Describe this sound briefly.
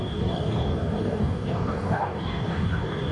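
Steady, loud rumble of traffic and outdoor noise.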